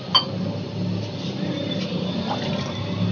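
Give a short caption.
A steel ladle dipping into and stirring milk in a metal saucepan.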